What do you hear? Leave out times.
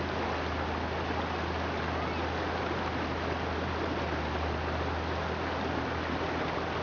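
Shallow rocky river rushing steadily over stones, a constant wash of water, with a low rumble coming and going underneath.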